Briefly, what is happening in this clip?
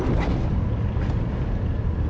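Outdoor street ambience.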